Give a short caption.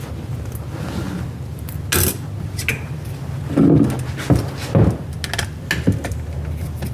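Scattered light clicks and taps of hand-work on small parts: a hex key turning small screws and a plastic 3D-printed mount and Loc-Line nozzle hose being handled and fitted.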